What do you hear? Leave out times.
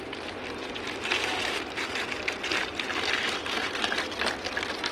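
Water pouring from a plastic container into a plastic water bottle, splashing irregularly as the bottle fills.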